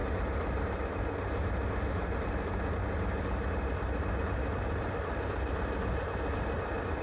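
Steady rumble of a railway train, with a low drone.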